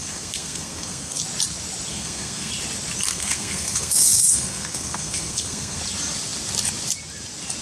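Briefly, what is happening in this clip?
Long-tailed macaques feeding on cucumbers: scattered sharp clicks and crunches.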